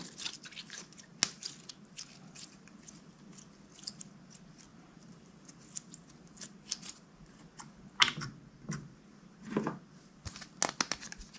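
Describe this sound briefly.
Clear, glossy slime being kneaded and stretched by hand, giving irregular sticky clicks and pops.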